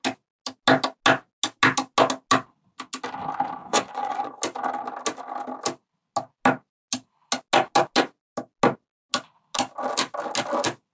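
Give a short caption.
Small magnetic balls clicking sharply and irregularly as clusters are snapped onto a wall of balls, with a softer rattle of balls shifting against each other in between.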